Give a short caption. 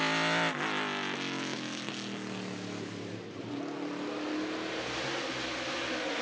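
NASCAR stock cars' V8 engines running hard at full throttle. The engine note repeatedly climbs as they accelerate and falls as they lift or shift.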